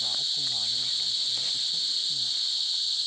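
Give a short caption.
A chorus of night-calling insects, crickets or similar, making a steady high-pitched buzz.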